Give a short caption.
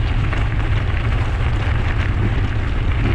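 Steady wind rumble on a GoPro 11's microphone while riding a mountain bike, with an even crackling hiss of the bike's tyres rolling over the trail.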